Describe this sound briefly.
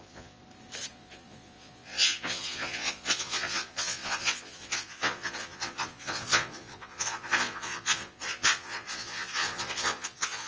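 Scissors cutting through printed photo paper.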